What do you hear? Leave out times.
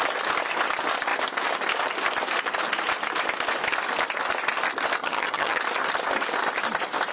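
Audience applause: dense, steady clapping from many hands that breaks out at once as a speech ends.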